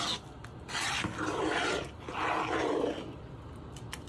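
Metal spoon stirring a thick, sticky sweet date pongal in a pot, scraping through the mixture and along the pot in a few long strokes with short pauses between.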